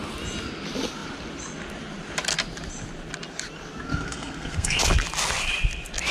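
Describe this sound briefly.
Handling noise: scattered knocks and rustles of fishing gear being moved about.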